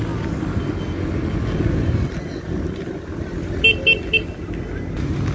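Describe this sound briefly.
Road traffic going by.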